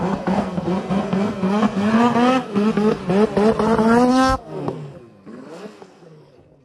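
Snowmobile engine revving hard in repeated surges, its pitch climbing with each burst of throttle, then cutting off abruptly. After that a quieter engine tone falls in pitch and fades away.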